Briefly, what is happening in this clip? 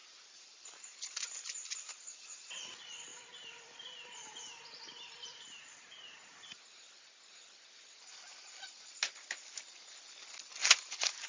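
Dry palm-leaf thatch crackling and rustling as it is handled and pressed into place, with scattered sharp snaps.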